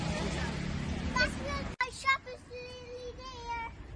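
Road traffic and wind noise for about two seconds; then, after an abrupt cut, a child sings a few long held notes over quieter outdoor background.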